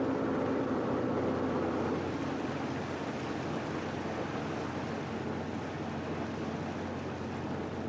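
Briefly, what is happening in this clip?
Twin turbocharged Detroit Diesel engines of a tour catamaran running steadily under way, a constant low hum under a wash of wind and water noise.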